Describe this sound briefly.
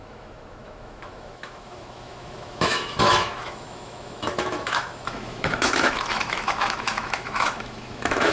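Clinking and knocking of scallop shells and stainless steel cookware, as shells clack against each other and a steel steamer pot.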